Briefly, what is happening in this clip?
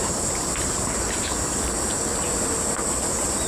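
Steady, high-pitched insect chorus, with a few scattered soft clicks and taps over it.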